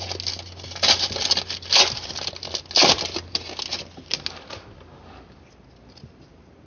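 Plastic wrapper of a 2017 Panini Score football card pack being torn open and crinkled, with sharp rips about one and a half and two and a half seconds in.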